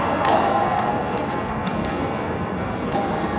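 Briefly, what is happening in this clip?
Pickleball paddles striking plastic pickleballs on volley practice.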